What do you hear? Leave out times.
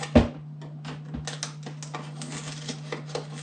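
A blunt kitchen knife scraping and sawing at the glued edge of a cardboard box, with cardboard rustling and several sharp knocks. A steady low hum runs underneath.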